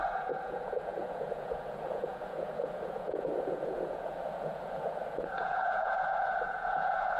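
Underwater lake ambience heard through the water: a faint, steady hum that swells about two-thirds of the way in, with scattered faint clicks.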